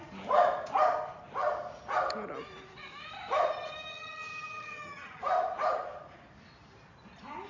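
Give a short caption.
A dog barking repeatedly in short calls.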